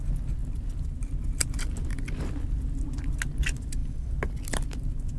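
Knife blade clicking and scraping against a scallop shell as the shell is opened: a scattered string of sharp ticks and scrapes over a steady low rumble.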